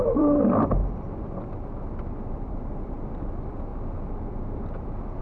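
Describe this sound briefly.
Windscreen wiper blade dragging across wet glass with a pitched, juddering rub that falls in pitch, ending in a low thump as the arm stops.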